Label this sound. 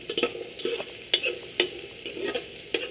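frying pan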